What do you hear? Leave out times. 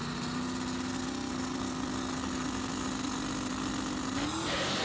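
Turbocharged Fox-body Ford Mustang drag car's engine at the starting line.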